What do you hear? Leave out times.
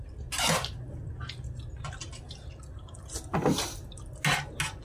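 Eating sounds: two slurps of broth sipped from spoons.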